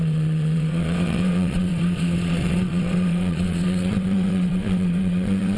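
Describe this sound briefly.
Ford RS200 Evolution's turbocharged four-cylinder rally engine heard from inside the cabin, pulling hard at high revs. The note holds mostly steady.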